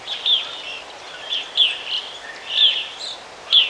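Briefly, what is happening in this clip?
Birds chirping: many short, high calls in an irregular stream over a steady background hiss.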